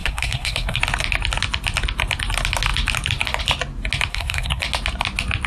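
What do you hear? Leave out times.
Continuous typing on an Absolem split mechanical keyboard fitted with KTTeron switches (Gateron Milky Yellow housings with KTT long-pole stems) and PBT keycaps on 3D-printed PLA plates. It is a fast, dense run of keystroke clacks with a few brief pauses.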